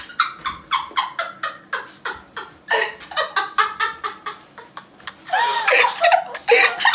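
Two women laughing hard: a run of quick, breathy ha-ha pulses, several a second, that turns into louder, higher-pitched shrieks of laughter about five seconds in.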